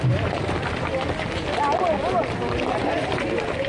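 Children's voices chattering in a group, with scattered footsteps of many people walking on dry dirt.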